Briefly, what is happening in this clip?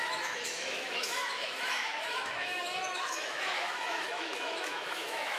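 Basketball dribbled on a hardwood gym floor, repeated thumps, over a steady din of many spectators' voices echoing in a large gymnasium.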